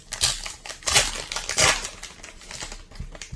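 Hands tearing open and crinkling the wrapper of a 2021 Topps Heritage baseball card pack. The crackle is loudest between a half and one and a half seconds in, then eases to softer rustling.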